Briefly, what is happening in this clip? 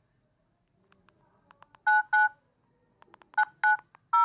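Mobile phone keypad dialing tones as a number is keyed in.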